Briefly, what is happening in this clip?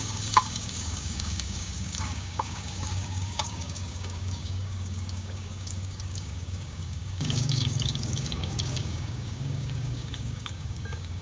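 Chopped garlic sizzling in hot oil in a frying pan.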